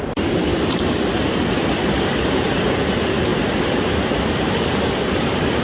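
Steady rushing of flowing river water, cutting in abruptly just after the start over a duller rumble.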